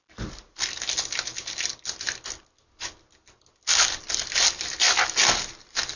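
Foil wrapper of a 2023 Panini Phoenix Football hobby pack being torn open and crinkled by hand, in bursts of crackly rustling that get louder about four seconds in.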